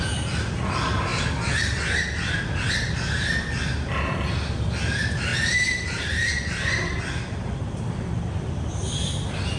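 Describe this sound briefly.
Piglets squealing: many short, high squeals one after another over a steady low rumble.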